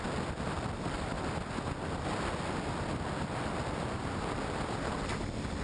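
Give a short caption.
Wind rushing over the microphone of a moving Honda CBR954RR sport bike, its inline-four engine running underneath.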